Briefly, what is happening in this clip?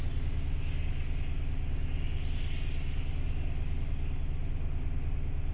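City bus engine idling steadily, heard from inside the cabin while the bus waits in traffic, with a few faint clicks and rattles.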